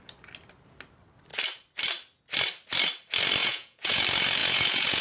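Cordless impact driver hammering on the 14 mm clutch pressure-plate bolt, whose clutch is held still by a holding tool. The impact driver goes in about five short bursts, then one long continuous run for the last second and a half, loosening the bolt.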